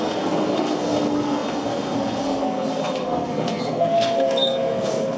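Electric commuter train running on the rails, heard from inside the front of the car: a steady rumble with a few light clicks, and a motor tone slowly falling in pitch as the train slows toward a station.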